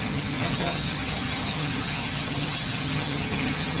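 Steady hum and hiss of chicken pieces cooking in hot oil in a pot on a gas stove, with a kitchen exhaust fan running.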